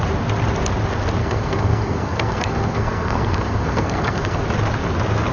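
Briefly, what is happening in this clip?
Rain falling steadily, with many scattered drops ticking sharply against a nearby surface, over a faint steady low hum.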